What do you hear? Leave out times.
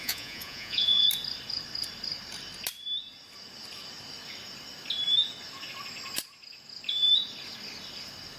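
Insects trilling steadily.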